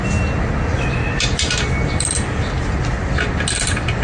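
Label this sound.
metal parts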